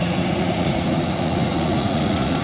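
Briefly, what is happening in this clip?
Twin jet engines of an Airbus A320-family airliner running at low taxi power, the sound building slowly as the aircraft turns and taxis toward the listener.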